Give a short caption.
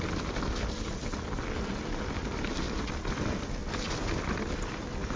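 Electric mountain bike riding over a rough dirt trail: continuous tyre noise with frequent clatters and knocks from the bike, and a faint steady hum underneath.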